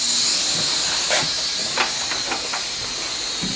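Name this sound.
gas torch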